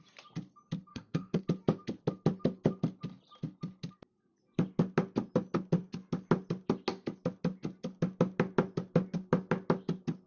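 Stone pestle pounding in a granite mortar, steady knocks about four a second, crushing chilies, shallots and garlic into curry paste. The pounding stops briefly about four seconds in, then carries on.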